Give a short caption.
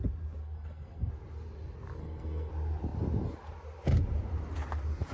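A few sharp knocks and thumps from handling the car's boot and its floor mats.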